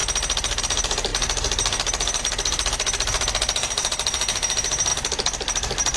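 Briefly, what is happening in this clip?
Jackhammer hammering in long, rapid runs, with two short pauses.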